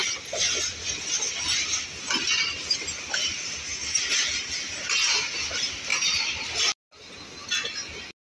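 Passenger train coaches rolling slowly past, with repeated sharp metallic clinks and short squeals from the wheels on the rails over a low rumble. The sound cuts out briefly twice near the end.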